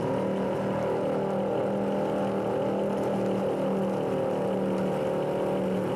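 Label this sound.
powerboat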